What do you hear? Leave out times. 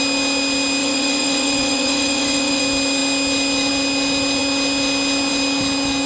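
Electric blower motor of a home-built fluid-bed coffee roaster running with a steady whine.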